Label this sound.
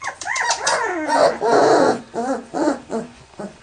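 puppy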